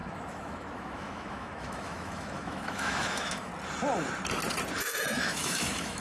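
Mountain bikes riding a dirt trail: a steady rush of tyre and wind noise that grows louder and rougher from about two and a half seconds in.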